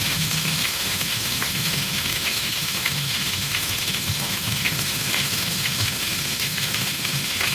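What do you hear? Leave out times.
Marinated chicken pieces frying in hot oil in a pan: a steady sizzle with fine crackling.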